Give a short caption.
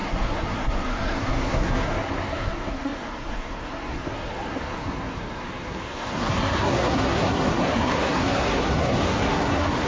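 Ocean surf: waves breaking and washing up the shore in a steady wash of noise.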